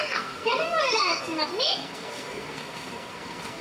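Children's high-pitched voices speaking or calling out for about the first two seconds, then steady background noise with a faint thin hum.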